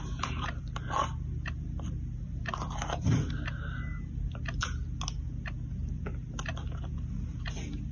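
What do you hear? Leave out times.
A person eating ice cream off a plastic spoon close to the microphone.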